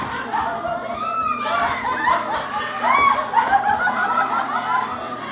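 Several people laughing and chuckling at once, their voices overlapping, with a sharp click right at the start.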